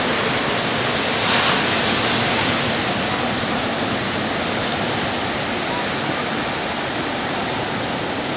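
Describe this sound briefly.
Steady rushing hiss of surf breaking and washing along the shore, changing abruptly in level and texture at a few points.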